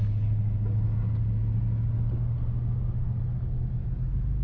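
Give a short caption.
Road and engine noise inside the cab of a moving Dodge Ram 3500 pickup with a turbo Cummins diesel: a steady low hum.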